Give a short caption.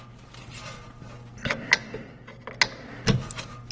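Screwdriver levering the parking brake cable's sleeve back against a rusty rear brake caliper bracket: irregular metallic clicks, knocks and scraping as the tool and cable shift against the metal.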